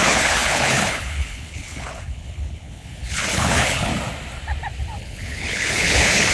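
Small sea waves breaking and washing up the beach: three swells of surf, each rising and fading over about a second, a couple of seconds apart. A low wind rumble on the microphone runs underneath.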